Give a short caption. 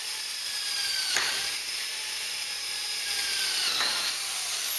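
Power drill boring through the square aluminium tubing and corner connector of a trailer frame.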